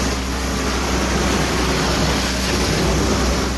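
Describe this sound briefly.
Carpet-cleaning extraction tool being pushed across carpet, its vacuum hose sucking with a steady rushing noise over a low hum.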